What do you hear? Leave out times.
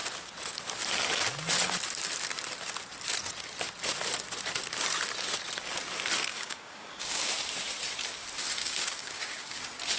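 Dry water reed stalks rustling and crackling in irregular bursts as they are handled and packed by hand into a long ridge roll.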